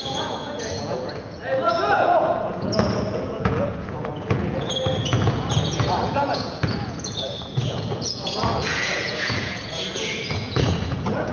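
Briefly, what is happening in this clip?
Live basketball play on a hardwood gym floor: the ball bouncing and dribbling, sneakers squeaking in short high squeals, and players' voices, all echoing in the large hall.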